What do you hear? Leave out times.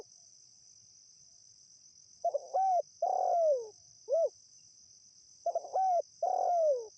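Spotted dove cooing.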